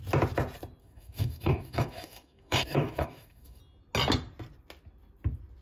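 Stainless chef's knife cutting through an orange and knocking on a bamboo cutting board: a run of sharp knocks, mostly in pairs, with short pauses between them.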